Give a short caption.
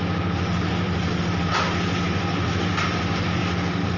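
Steady low mechanical hum at an even level.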